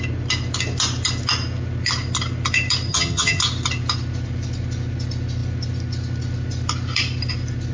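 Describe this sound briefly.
A metal spoon clinking against a small glass bowl as soup is stirred and scooped.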